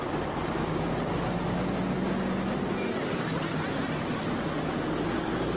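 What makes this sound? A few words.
engine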